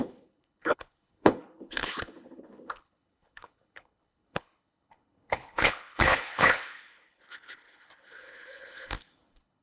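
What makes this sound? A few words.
power tool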